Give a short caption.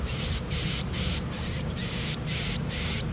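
Nestling birds giving harsh, rasping begging calls.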